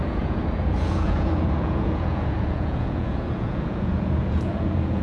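Steady low mechanical rumble with a constant hum, broken by a short hiss about a second in and a fainter brief hiss near the end.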